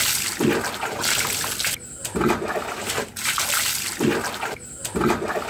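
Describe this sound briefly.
Water poured from a plastic mug over a wet long-haired dog standing in a plastic tub, splashing into the tub and running off onto a concrete floor as the dog is rinsed. It comes in several long pours broken by brief pauses.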